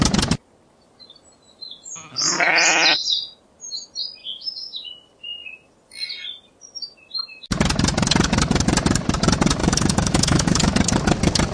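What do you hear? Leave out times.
Diesel tractor engine chugging with a fast, even beat.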